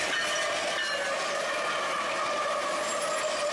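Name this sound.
freight train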